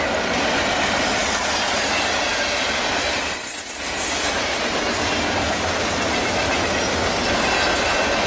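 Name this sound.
freight train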